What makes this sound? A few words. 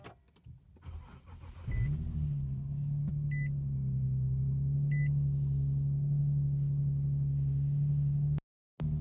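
car engine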